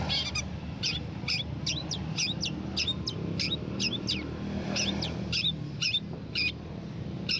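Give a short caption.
Long-tailed shrike (cendet) singing: a rapid run of short, sharp chirps in quick groups, some sliding down in pitch.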